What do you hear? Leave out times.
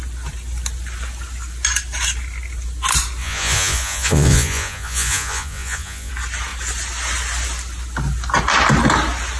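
Metal parts of a disassembled pressure washer pump being handled: scattered clinks and knocks of the aluminium housing and internal parts against each other and the bench.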